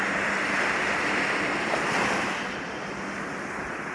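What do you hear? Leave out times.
Shallow surf washing up a sandy beach.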